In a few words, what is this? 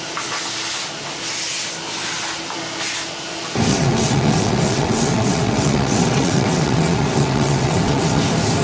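lathe sanding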